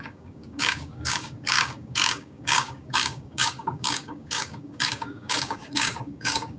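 Ratchet wrench clicking in short, even strokes, about two a second from about half a second in, as it drives a fender mounting bolt home.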